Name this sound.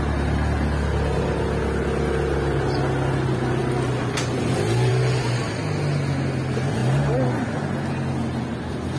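car engine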